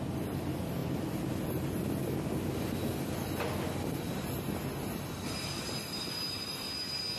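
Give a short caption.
Diesel-hauled freight train on a mountain grade.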